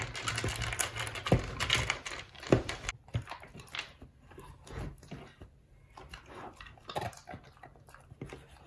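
A dog crunching dry kibble and nosing it out of the ridges of a plastic Outward Hound Fun Feeder slow-feeder bowl, in a run of quick small clicks and crunches. The sounds are busy for about the first three seconds, then come sparser and quieter.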